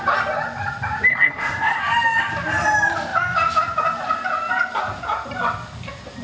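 Several gamefowl roosters crowing over one another, mixed with chickens clucking, in a continuous overlapping chorus.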